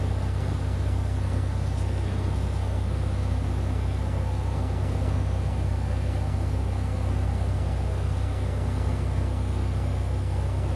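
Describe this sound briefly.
A Cessna 172's six-cylinder piston engine and propeller droning steadily, heard from inside the cabin in flight.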